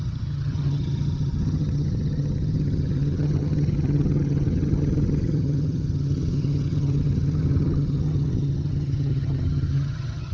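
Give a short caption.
Royal Enfield Interceptor 650 motorcycle engine running steadily as it is ridden, with road and wind noise.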